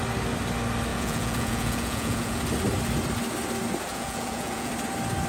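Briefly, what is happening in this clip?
John Deere 7720 Turbo combine running under load while harvesting: a steady engine hum and rumble with several held whining tones from the threshing machinery.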